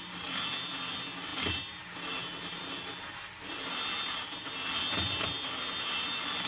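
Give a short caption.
Flex-shaft rotary tool with a burr grinding the transfer port of a chainsaw cylinder, run at about half speed so it cuts smoothly without chattering. A steady high grinding whine.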